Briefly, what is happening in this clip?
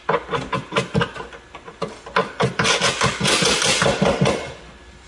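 Thumb nuts being turned by hand to tighten the LED light assembly onto the grinder: a run of short, quick scraping and rubbing clicks.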